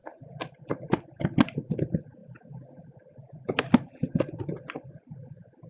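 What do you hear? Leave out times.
Typing on a computer keyboard: two short bursts of sharp keystroke clicks.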